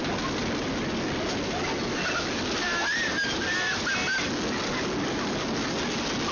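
Storm wind and driving rain, a steady loud rush of noise, with a few short high cries about two and a half to three and a half seconds in.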